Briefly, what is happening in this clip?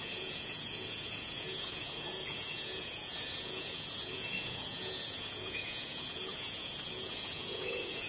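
Night insect chorus of crickets or katydids: a steady, dense high-pitched trilling.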